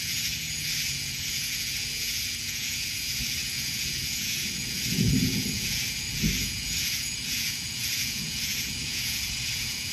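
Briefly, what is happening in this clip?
Night insect chorus: a steady, high-pitched buzzing with a fast pulsing texture.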